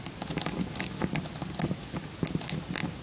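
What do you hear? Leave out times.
Dwarf hamster gnawing a shelled peanut: fast, irregular crisp clicks and crunches, sometimes in quick clusters, over a soft low rustle.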